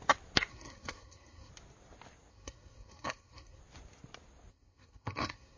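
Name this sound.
hand tool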